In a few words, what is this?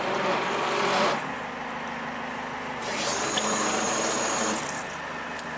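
winch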